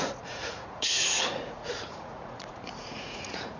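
A man breathing hard while holding a deep lunge stretch: two short, sharp breaths, the louder and hissier one about half a second in.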